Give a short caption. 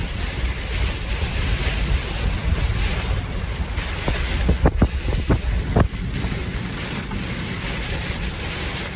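Extreme thunderstorm downdraft winds, gusts of 60-plus, rushing and buffeting the microphone with a heavy low rumble that swells and eases.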